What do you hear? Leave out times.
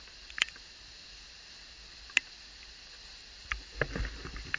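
Steady rushing of a muddy flash-flood waterfall plunging into its pool.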